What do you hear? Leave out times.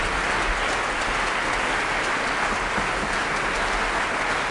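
Large concert-hall audience applauding steadily, with a few short low thumps now and then.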